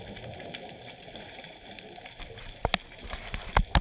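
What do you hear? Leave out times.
Scuba diver breathing underwater through a regulator.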